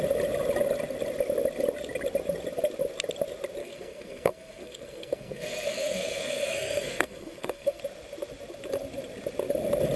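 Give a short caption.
Scuba diver breathing through a demand regulator underwater.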